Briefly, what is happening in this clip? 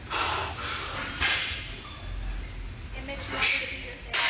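Forceful, hissing breaths of a lifter straining through bench-press reps with a 225-pound barbell, about five sharp exhales in short bursts.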